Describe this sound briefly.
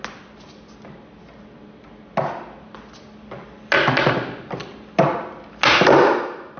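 Skateboard repeatedly striking a concrete floor: about eight sharp clacks and landings, each ringing out and echoing in the hard-walled space.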